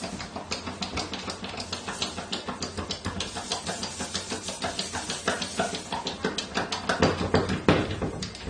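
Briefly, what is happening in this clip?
Manual hydraulic hole punch for cable tray being pumped by hand.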